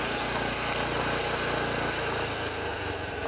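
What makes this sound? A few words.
engine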